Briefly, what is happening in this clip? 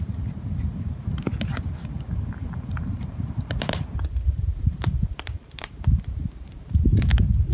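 Small campfire crackling with scattered sharp pops, over an uneven low rumble that swells and fades.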